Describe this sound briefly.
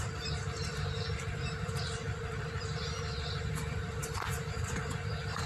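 Garden ambience: faint, scattered bird chirps over a steady low rumble and a constant hum.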